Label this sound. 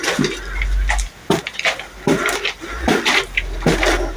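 footsteps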